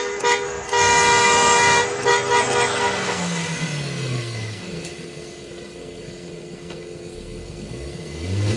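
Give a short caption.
Trucks passing on a highway, sounding their horns: a quick string of short toots.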